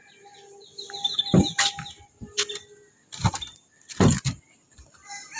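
A few irregular knocks and thuds, with faint high bird-like chirps about a second in.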